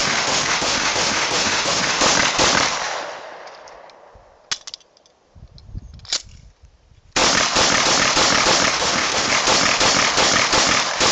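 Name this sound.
pistol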